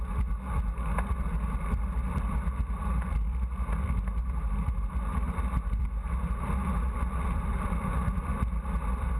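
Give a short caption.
Steady rushing rumble of wind buffeting a handlebar-mounted camera's microphone on a road bike ridden at speed.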